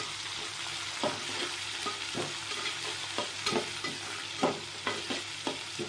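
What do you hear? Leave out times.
Chopped tomato, onions, peanuts and cashews frying in hot oil in a metal kadai.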